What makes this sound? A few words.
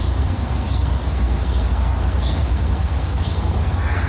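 birds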